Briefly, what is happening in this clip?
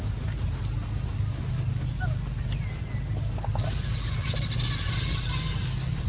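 Outdoor forest ambience: a steady low rumble with a few faint short chirps.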